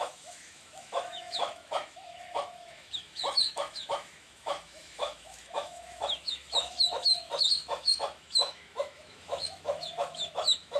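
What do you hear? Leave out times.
Duckling peeping in quick runs of high peeps, over repeated low clucking from chickens.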